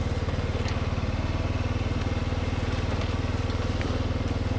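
Four-wheeler (ATV) engine running at a steady speed, a low, rapid firing pulse, with a few faint clicks over it.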